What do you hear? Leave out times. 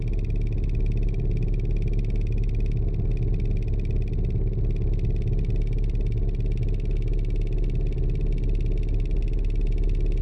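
Fishing boat's inboard engine running steadily at low speed, a loud, even throb.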